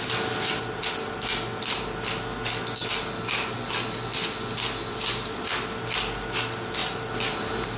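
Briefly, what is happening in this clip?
Butter sizzling as it melts in a hot cast-iron skillet.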